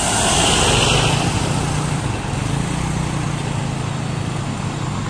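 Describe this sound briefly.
Lockheed C-130J Super Hercules on landing approach, its four Rolls-Royce AE 2100 turboprops and six-bladed propellers making a steady drone with a low hum.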